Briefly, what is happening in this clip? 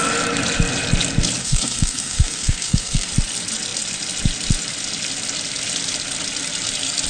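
Sink tap running a thin stream of water into a basin.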